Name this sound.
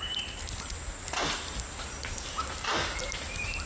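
macaque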